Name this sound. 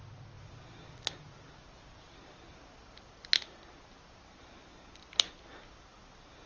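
flintknapping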